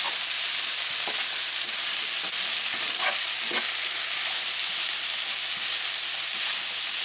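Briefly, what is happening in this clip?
Black-eyed peas frying in oil in a nonstick pan, a steady sizzle, while a spatula stirs them, with scattered short scrapes and knocks of the spatula against the pan.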